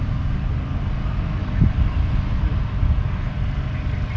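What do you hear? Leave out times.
Wind buffeting the microphone over a steady low rumble.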